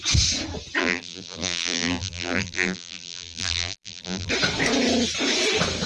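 Small white puppy making short yaps while it plays at a person's hand, with rustling of the bedding.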